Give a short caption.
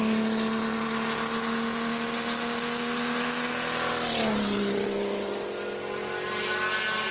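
Hill-climb race car engine at high revs.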